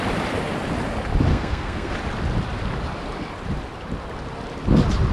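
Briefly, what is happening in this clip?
Small waves washing and splashing against shoreline rocks, with wind buffeting the microphone.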